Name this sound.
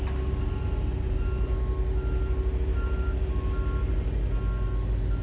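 backup alarm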